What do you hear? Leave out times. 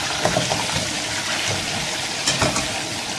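Whole garam masala crackling in hot oil in a metal kadai, with a ladle scraping the pan.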